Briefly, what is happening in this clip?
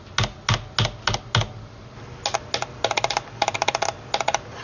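Redragon Kumara mechanical keyboard with stock clicky Outemu Blue switches being typed on.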